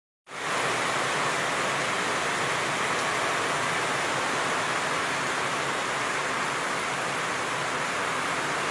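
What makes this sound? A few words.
rain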